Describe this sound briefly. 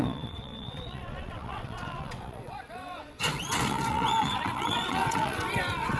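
Spectators shouting and cheering as a horse race runs.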